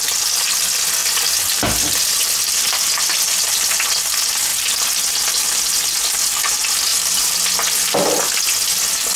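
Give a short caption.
Veal loin steak and a fried egg sizzling steadily in hot fat in a frying pan, with a few scattered knocks from utensils and pots.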